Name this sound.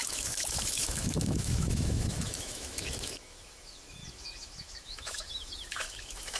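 water splashing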